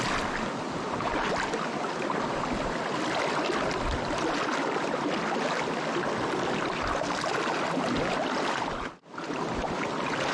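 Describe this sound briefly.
Shallow rocky stream rushing and splashing close to the microphone, steady throughout.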